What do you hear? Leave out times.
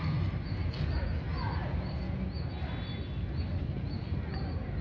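Open-air background with a steady low rumble and birds calling now and then.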